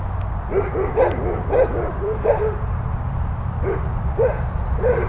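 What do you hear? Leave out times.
Dog barking in short single barks.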